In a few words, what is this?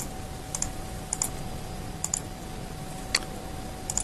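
computer mouse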